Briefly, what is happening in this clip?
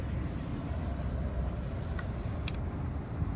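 Traxxas TRX-4 RC crawler working over dry, cracked clay, its tyres and the clods giving scattered sharp little clicks and crunches over a steady low rumble.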